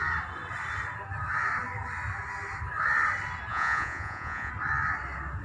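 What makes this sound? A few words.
crow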